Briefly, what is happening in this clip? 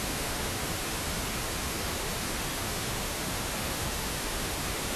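Steady, unchanging pink-noise hiss, even across all pitches like static, with no tones or events in it.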